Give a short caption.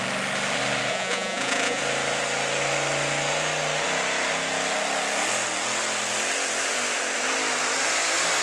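Two-wheel-drive pulling truck's engine run hard at high revs, dragging the sled down the track.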